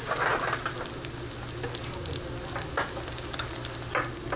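Vegetable pancake (jeon) batter sizzling as it fries in a frying pan on a gas burner, with a few sharp clicks of a metal spatula against the pan, the loudest about three and four seconds in.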